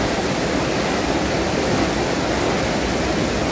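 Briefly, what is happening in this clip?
Stream water flowing steadily.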